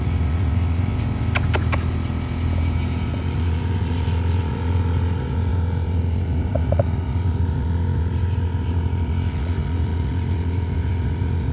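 Steady low mechanical hum with several steady tones above it, and two sharp clicks close together about two seconds in.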